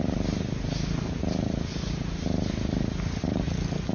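A domestic cat purring faintly close by: a low, fast-pulsing rumble that swells and eases in stretches of about a second.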